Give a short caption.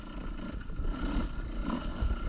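A 450 dirt bike's engine running under load as the bike climbs a loose, rocky trail, heard from on the bike.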